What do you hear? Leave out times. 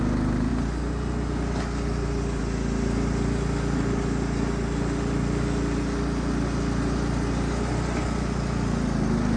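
Cub Cadet riding lawn tractor's engine running steadily under way while it pushes with a front plow blade, its pitch shifting a little now and then.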